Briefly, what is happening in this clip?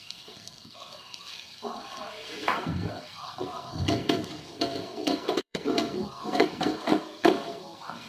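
A wooden spatula clicks and knocks against a nonstick frying pan several times.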